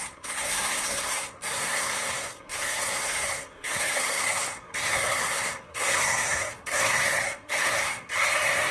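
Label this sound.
wood lathe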